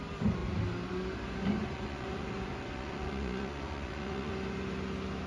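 Cat MH3022 material handler's engine running with a steady hum while its hydraulic stabilizer legs are raised, with two knocks about a second apart early on as the legs lift.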